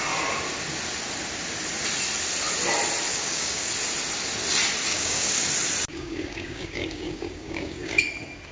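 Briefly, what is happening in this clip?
Water spraying hard from a hose onto a concrete pig-pen floor.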